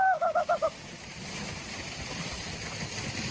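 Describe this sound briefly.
Waterfall rushing steadily, water falling hard and splashing.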